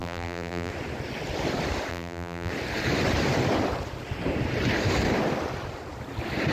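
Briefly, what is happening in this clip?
Small ocean waves breaking and washing up a sandy beach.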